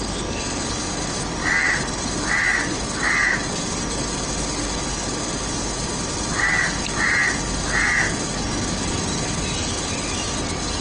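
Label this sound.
bird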